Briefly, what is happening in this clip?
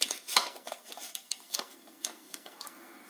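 Hard plastic parts of a SVAVO V-370 soap dispenser clicking and knocking together as its pump unit is pressed back into the plastic housing: a run of small clicks.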